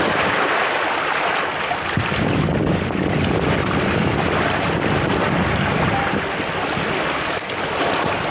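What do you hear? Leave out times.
Small waves washing over rocks and shallows at a river mouth, surging and falling back in slow swells, with wind on the microphone.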